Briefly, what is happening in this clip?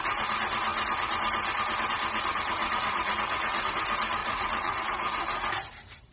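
Car starter cranking the engine over and over without it catching: the engine won't start.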